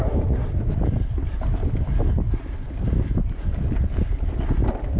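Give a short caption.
Wind buffeting the microphone of a camera on a mountain bike ridden fast along a forest trail, with frequent rattles and knocks from the bike over rough ground.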